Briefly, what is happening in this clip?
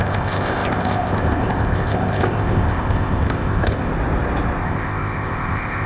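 Overturned SUV being rolled off its roof onto its side.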